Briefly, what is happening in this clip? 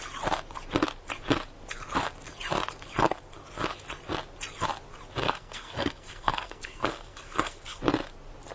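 Ice cubes crunched and chewed in the mouth.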